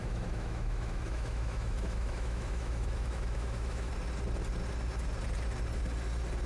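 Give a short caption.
The Cummins diesel engine of a 2005 Autocar Xpeditor garbage truck running under way, heard inside the cab.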